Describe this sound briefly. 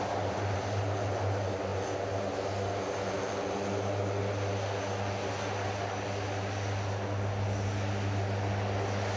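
Four Rolls-Royce AE 2100 turboprop engines of a C-130J-30 Super Hercules running on the ground, their six-bladed propellers making a loud, steady low drone with a thin high turbine whine above it.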